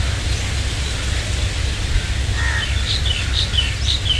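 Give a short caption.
Wind blowing through a tree, rustling its leaves and hanging dry seed pods, over a steady low rumble.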